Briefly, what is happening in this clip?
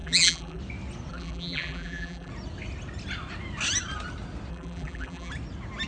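Lories and lorikeets calling at a feeding station: short, shrill squawks scattered throughout, many dropping in pitch.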